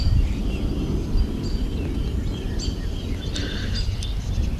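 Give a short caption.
Small birds chirping on and off over a steady low rumble of outdoor noise.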